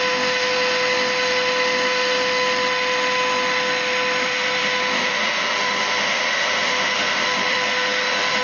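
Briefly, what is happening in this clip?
Makita RT0702C trim router spinning as a CNC spindle, a steady high whine with a shop vacuum running through the dust shoe.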